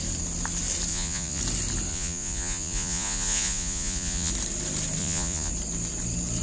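Crickets chirring steadily at night in one unbroken high-pitched band, with faint scattered rustles and clicks from dry grass or handling close to the microphone.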